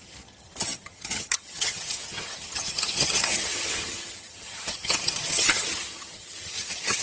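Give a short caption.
Small folding shovel digging into leaf litter and soil: irregular scrapes, crunches and sharp clinks.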